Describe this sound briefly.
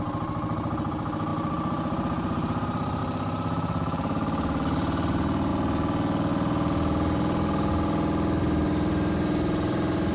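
Engine of a small motorized fishing boat running under way.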